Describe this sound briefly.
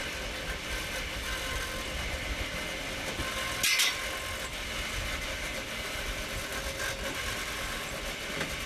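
Home-built motorised rail cart rolling along old railway track.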